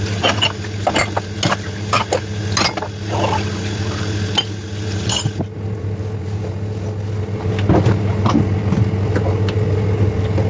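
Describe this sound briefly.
Dishes being washed by hand at a kitchen sink: a sponge squelching in soapy water, tap water running, and dishes and glasses clinking and knocking.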